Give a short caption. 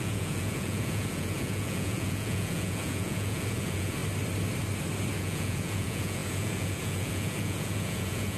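Tour helicopter heard from inside the cabin in flight: rotor and turbine running steadily, a loud constant low hum under an even wash of noise.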